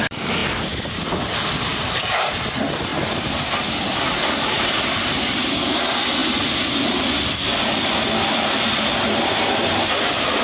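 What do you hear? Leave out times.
High-pressure washer jet spraying the steel chassis, bumper and rubber mud flap of a truck: a loud, steady hiss of water with spatter.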